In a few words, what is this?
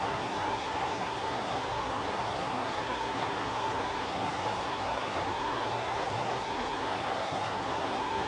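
river rapids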